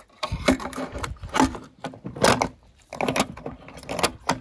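Die-cast toy cars and a plywood toy track being handled: irregular clicks and clatter in several short bursts.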